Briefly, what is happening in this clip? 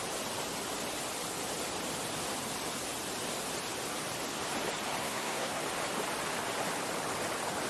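Waterfall pouring over a rock ledge, heard close from the top of the falls: a loud, steady rush of falling water.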